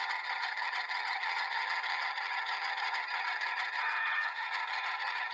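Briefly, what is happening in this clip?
Model railroad train running slowly past: a model Penn Central Alco RS-11 diesel locomotive pulling freight cars, giving a steady hum with a light clatter and rattle of wheels on the track.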